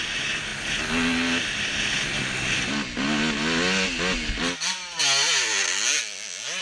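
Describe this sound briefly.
Dirt bike engine revving up and down as it is ridden hard on off-road ground, with wind noise on the helmet microphone.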